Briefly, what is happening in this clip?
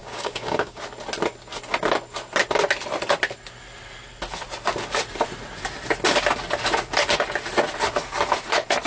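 Scissors snipping and an action figure's cardboard box and plastic packaging rustling and clicking in quick, irregular bursts as the box is cut open and unpacked.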